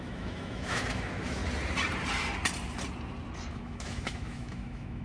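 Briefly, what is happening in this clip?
Canvas fabric rustling and flapping, with zip and buckle noises and a few sharp clicks, as a Bundutec Bundusuite shower-and-annex tent is unpacked from under a rooftop tent and its walls drop open. A steady low rumble runs behind it.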